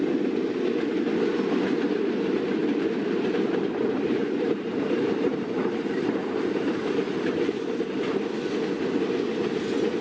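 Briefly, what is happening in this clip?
Container wagons of a freight train rolling past, with a steady rumble and the wheels clicking over the rail joints.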